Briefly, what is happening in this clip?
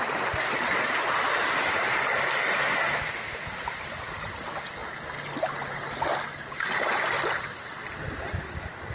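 Small waves washing up onto a sandy beach.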